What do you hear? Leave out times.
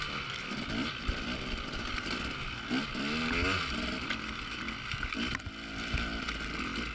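Enduro dirt bike engine revving up and down over and over as it is ridden along a rough singletrack trail. A few sharp knocks come through.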